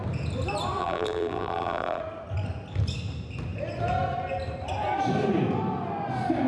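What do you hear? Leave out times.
Basketball bouncing on a hardwood gym floor during live play, with voices of players and spectators calling out throughout, in the reverberant space of a large gym.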